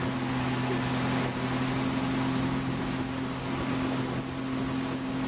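Engine of a boat towing inflatable tubes, running at steady speed with an even drone, over the rush of wind and water from the wake.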